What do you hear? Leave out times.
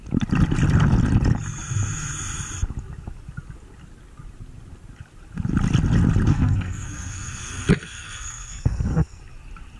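A scuba diver breathing through a regulator underwater: a rumbling gurgle of exhaled bubbles.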